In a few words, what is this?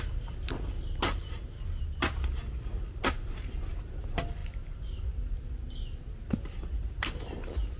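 knocking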